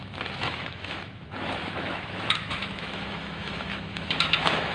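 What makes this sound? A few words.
tent fabric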